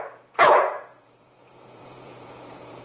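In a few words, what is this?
dog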